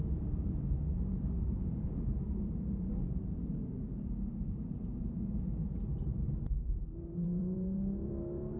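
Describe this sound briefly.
Porsche 911 GT3 RS's 4.0-litre naturally aspirated flat-six, heard from inside the cabin, accelerating hard. The pitch climbs and drops sharply at each upshift of the seven-speed PDK gearbox.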